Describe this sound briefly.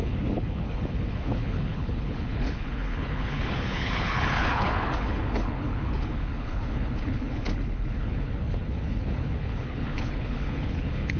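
Wind buffeting the microphone of a handlebar-mounted GoPro on a moving bicycle, a steady heavy rumble.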